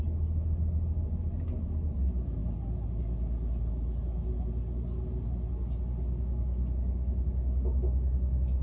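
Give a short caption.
Low, steady rumble of a passenger train heard from inside the carriage as it pulls out of a station and gathers speed, with a few light clicks from the running gear.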